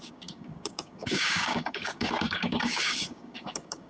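Typing on a computer keyboard close to the microphone: a few separate key clicks, then a dense burst of fast typing from about a second in, lasting about two seconds, followed by a few more single clicks.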